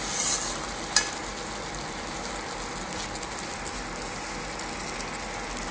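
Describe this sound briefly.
A spatula stirring vermicelli through hot, bubbling water in a nonstick kadai, over a steady hiss.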